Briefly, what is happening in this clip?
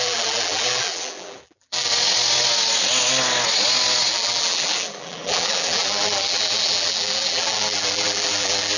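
Two-stroke chainsaw cutting through cedar logs, its engine pitch wavering up and down under the load of the cut.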